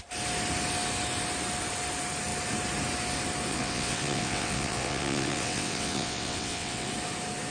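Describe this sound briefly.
A stiff brush scrubbing an alloy wheel with a rapid, uneven scratchy rubbing.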